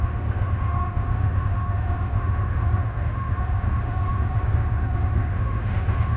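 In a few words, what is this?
freight train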